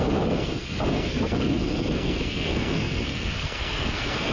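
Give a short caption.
Wind buffeting the microphone of a mountain bike's camera, mixed with tyres rolling over a dusty dirt trail and the bike rattling on a fast descent.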